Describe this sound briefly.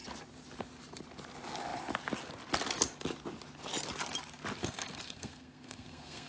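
A cotton-canvas diaper bag being handled: fabric rustling and scraping, broken by scattered clicks and knocks.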